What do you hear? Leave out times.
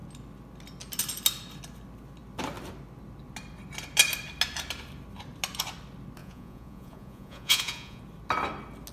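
Steel bolt, weld washers and heim joint clinking and clicking against one another and the steel link-mount plates as they are handled and fitted together. The clinks are scattered and irregular, each with a brief metallic ring.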